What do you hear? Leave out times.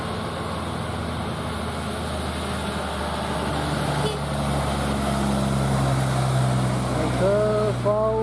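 Heavy diesel truck engines on the road. A Hino tractor unit hauling a container trailer runs past with a steady engine drone and fades away.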